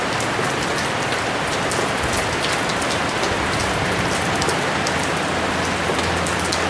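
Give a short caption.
Steady rain falling, an even hiss with close raindrops ticking sharply here and there.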